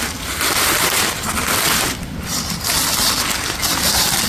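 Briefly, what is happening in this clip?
Tent fabric rustling and crinkling in irregular swishes as a small collapsed tent is gathered and folded by hand.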